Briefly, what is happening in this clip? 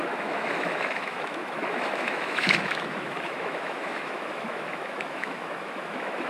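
A shallow river's current rushes steadily while a person stands in it splashing water up by hand.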